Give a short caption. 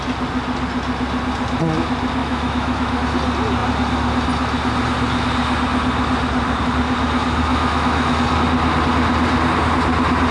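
DR1B diesel multiple unit with MTU diesel engines running with a steady drone that slowly grows louder.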